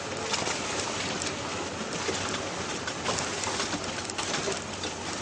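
Off-road vehicle creeping along a rutted dirt track: a steady rumble of engine and tyres, with many small crackles and rattles throughout.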